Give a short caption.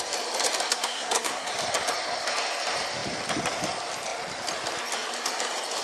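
Bachmann Big Hauler 4-6-0 large-scale model train running on garden railway track: a steady rattling clatter of wheels and running gear, with many small clicks as the wheels go over the rail.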